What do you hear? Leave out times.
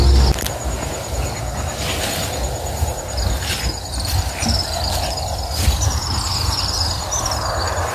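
Outdoor ambience: a thin steady insect trill and repeated short descending bird chirps.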